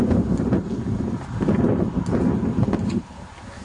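Wind buffeting the camera microphone: a low, uneven rumble that drops away about three seconds in.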